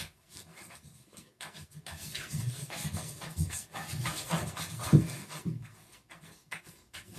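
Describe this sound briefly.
Puppy's claws scratching and scrabbling on the smooth wall of a bathtub as it paws in a digging motion, with a few louder thumps.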